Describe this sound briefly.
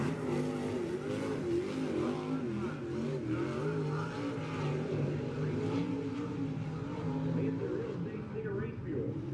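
Dirt-track race car engines running around the oval, their pitch rising and falling as the cars accelerate and lift through the turns.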